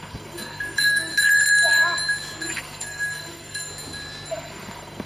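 A bell on grazing calves rings in a steady tone, loudest in the first couple of seconds and then fading.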